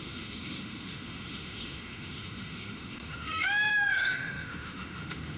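Birds chirping faintly, then about three and a half seconds in one loud bird call lasting about a second, its pitch rising and then falling.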